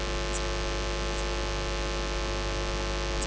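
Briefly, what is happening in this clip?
Steady electrical mains hum and static from a microphone and sound system, with a few faint high ticks.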